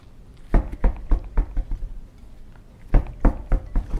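Dull thumps from a dirt bike wheel and its freshly inflated knobby tire being handled on the floor, about three or four a second. One run of about six comes early, then after a pause a second run of about six. An air hiss cuts off right at the start.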